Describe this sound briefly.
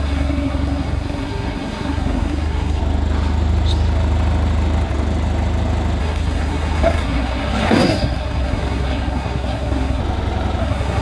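Classic Fiat 500's small air-cooled two-cylinder engine, just started, running steadily as the car is driven slowly around a paved yard, with a few short louder sounds on top.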